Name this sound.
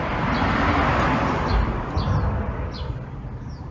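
passing vehicle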